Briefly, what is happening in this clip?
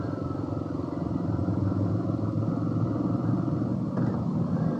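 Motorbike engine running steadily as it rides along, with road and wind noise.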